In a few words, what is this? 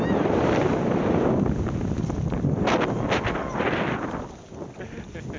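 skiing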